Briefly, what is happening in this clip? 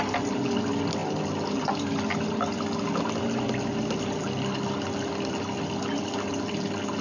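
Brown shoe paint poured into a small plastic bowl, with scattered light clicks and taps over a steady low hum.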